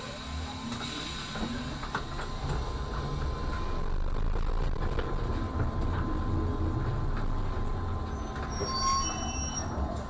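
Electric trolleybus running along, heard from the cab: a steady low rumble with a thin whine, a few short high squeals near the end, and a sharp clack just before the end.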